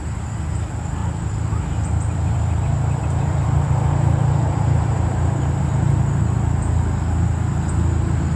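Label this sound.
road traffic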